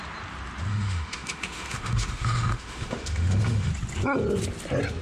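Sled-dog huskies whining in short, wavering high calls, one about four seconds in and another near the end. Before that come soft thumps and scattered clicks from the dogs moving close by.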